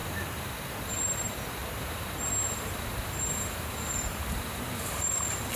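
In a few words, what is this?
animal chirp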